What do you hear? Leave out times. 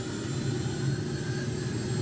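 Small two-bladed helicopter running on the pad with its main and tail rotors turning: a steady engine-and-rotor hum with a faint high whine, both slowly rising in pitch as it spools up.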